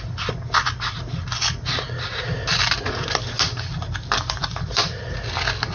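Scissors snipping through a decal sheet laid flat on a table: a run of quick, irregular snips and crinkles of the sheet, with two sharper clicks about three and four and a half seconds in.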